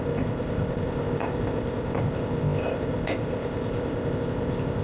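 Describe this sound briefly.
Rui fish curry simmering in a pan on an induction cooker, with a steady low hum underneath. It is stirred with a wooden spatula, which knocks and taps against the pan at irregular moments, about fifteen times.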